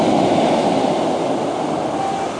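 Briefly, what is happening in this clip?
Rough-sea surf breaking onto a sandy beach, each wave rushing in and washing back.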